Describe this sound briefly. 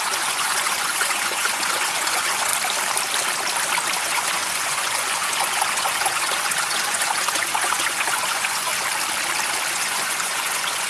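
Running water with a steady, even rush that holds level without surges.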